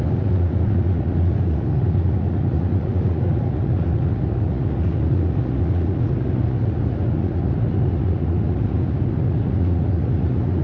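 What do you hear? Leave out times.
Ferry engine running steadily at cruising speed, a constant low drone, with water rushing in the wake behind the stern.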